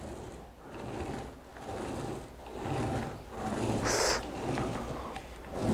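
Small paint roller rolled back and forth over a car bonnet, laying on wet matte paint: a soft rolling swish about once a second. A little past halfway, a short hiss of breath sucked in through the teeth.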